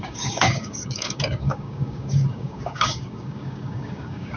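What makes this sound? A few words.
colander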